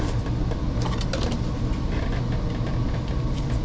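A few faint, light clicks and taps of a clear plastic card holder being handled and turned in the fingers, over a steady low hum.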